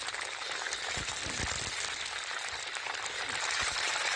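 Whole quails deep-frying in hot oil in a wok: a steady sizzling crackle of bubbling oil, with a few soft low thumps about a second in and a sharp click at the very end.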